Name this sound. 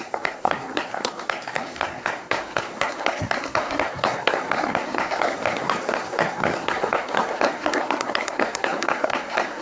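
applause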